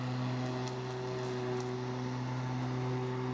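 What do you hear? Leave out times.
Black & Decker MM1800 18-inch, 12-amp corded electric lawn mower running while cutting grass.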